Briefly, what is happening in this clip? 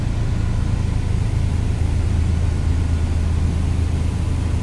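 Steady drone of industrial machinery running: a strong low hum under an even hiss.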